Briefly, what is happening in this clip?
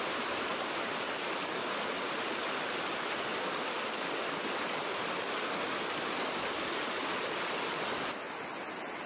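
Mountain stream rushing over rocks in a shallow riffle: a steady rush of water.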